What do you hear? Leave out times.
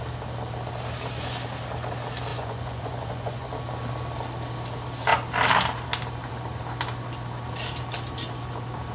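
Pot of water coming to the boil with spaghetti in it: faint scattered bubbling pops and ticks over a steady low hum.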